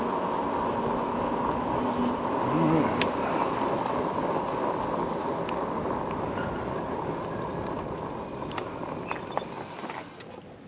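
Electric mobility scooter rolling slowly along a paved road: a steady motor whine with tyre and road noise. It dies down about ten and a half seconds in as the scooter comes to a stop.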